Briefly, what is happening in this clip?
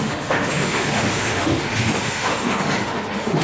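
Loud, steady factory-floor noise with scattered knocks and clatter from a pneumatic box-pressing machine as cardboard gift boxes are loaded and pressed.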